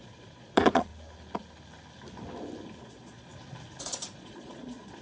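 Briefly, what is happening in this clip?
Tomato sauce sizzling in a pan while a spoon stirs it, with a few sharp knocks of the spoon against the pan.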